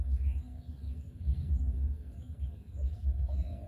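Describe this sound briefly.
Domestic chickens calling.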